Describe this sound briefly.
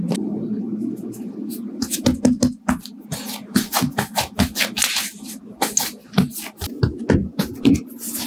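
Hands shaping bread dough into buns on a floured plastic mat: soft irregular taps, pats and rubs as the dough is pleated, folded and rolled.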